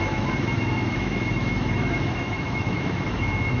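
Steady rumbling mechanical noise with a faint, constant high whine, mixed with water churning in aerated tubs of live fish.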